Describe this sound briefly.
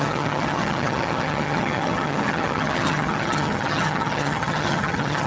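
Heavy vintage AEC diesel engines running.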